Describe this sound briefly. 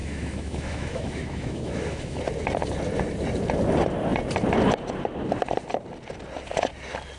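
Mountain bike rolling fast down a wet dirt singletrack: a steady rumble of tyres on the trail, with sharp knocks and rattles from the bike as it goes over bumps.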